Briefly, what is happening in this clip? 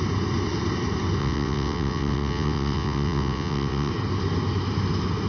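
Malkit 997 combine harvester running under load while cutting and threshing a rice crop: a steady mechanical drone with a higher whine that wavers slightly in pitch.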